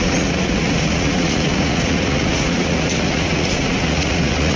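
Steady street noise of traffic on a rain-wet road: a continuous low rumble and hiss of passing vehicles, with a few faint light clicks.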